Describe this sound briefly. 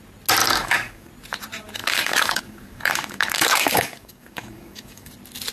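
Kinder Joy egg packaging crinkling and tearing as it is handled and opened.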